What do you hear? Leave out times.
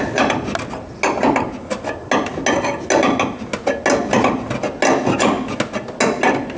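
Ratchet wrench cranked stroke after stroke, a steady run of rapid clicks, driving a jack braced against the wing spar that pushes a bird-strike dent back out of the wing's leading edge.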